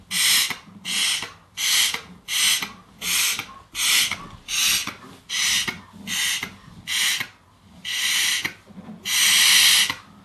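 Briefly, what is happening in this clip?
Breaths of someone blowing up a 24-inch balloon by mouth.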